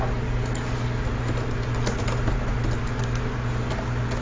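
Typing on a computer keyboard: quick, irregular key clicks over a steady low hum.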